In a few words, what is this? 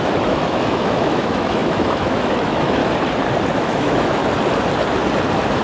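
river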